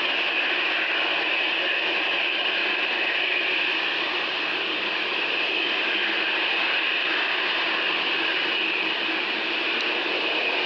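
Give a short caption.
A Boeing 747's four jet engines at takeoff power as it lifts off and climbs away.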